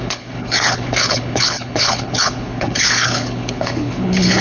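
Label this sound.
spatula stirring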